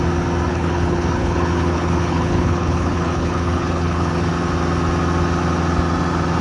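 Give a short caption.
Skid steer engine running at a steady speed, heard from the operator's seat, powering a hydraulic auger as it bores into dirt.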